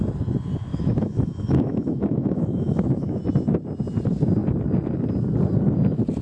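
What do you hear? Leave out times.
Wind buffeting the microphone, with the faint whine of a Multiplex FunCub's electric motor and propeller.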